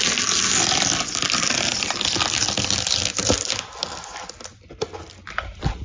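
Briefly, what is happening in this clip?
Utility knife slitting the packing tape along the seam of a large cardboard box.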